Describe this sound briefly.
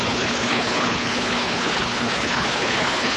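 Steady hiss of VHS tape static with a constant low hum underneath: the empty stretch of tape left where a commercial break was.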